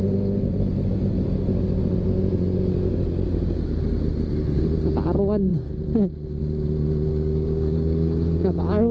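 Yamaha NMAX 155 scooter's single-cylinder engine running at a steady cruise, its pitch holding even, with wind noise on the microphone.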